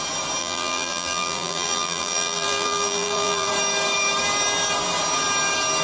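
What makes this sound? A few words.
CNC router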